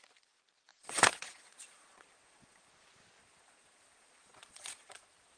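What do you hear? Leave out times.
A few short rustling or scuffing noises at uneven gaps.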